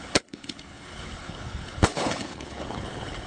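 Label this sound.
fireworks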